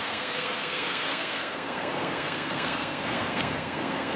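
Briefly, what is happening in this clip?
Factory-floor machinery noise with a steady low hum.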